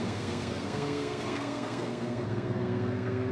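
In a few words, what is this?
truck engine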